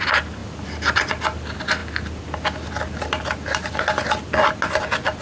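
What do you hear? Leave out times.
Pressed eyeshadow in a plastic palette being scraped and crumbled with a thin tool.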